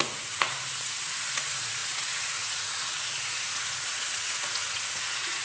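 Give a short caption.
Marinated chicken pieces sizzling in a pan as sunflower oil is poured over them.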